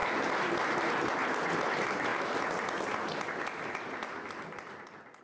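Audience applauding, a dense patter of many hands clapping that slowly fades and cuts off shortly before the end.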